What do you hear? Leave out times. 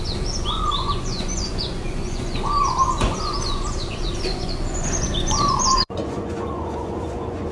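Many small birds chirping in quick short calls.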